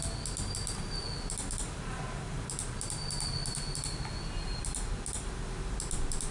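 Computer mouse clicking again and again, the clicks often in quick pairs, as beams are placed node to node on the drawing grid. A faint high whine comes and goes twice over a low steady hum.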